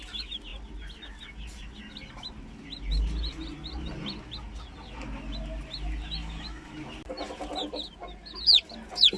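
Newly hatched chicks peeping, many short high peeps that grow louder and sharper near the end, with a broody hen clucking low among them. A low rumble runs underneath, strongest about three seconds in.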